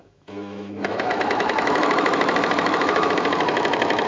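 Bernina overlocker (serger) sewing a flatlock stitch along a folded fabric hem. It starts about half a second in, spins up within half a second and then runs at a fast, even stitching rhythm.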